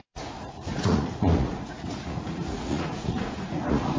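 Busy room noise with a brief total dropout near the start, then two sharp knocks or thumps about one second and one and a half seconds in.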